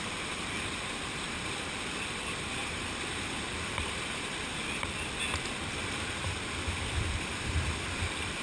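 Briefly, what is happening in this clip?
Steady rush of a whitewater rapid heard from a kayak.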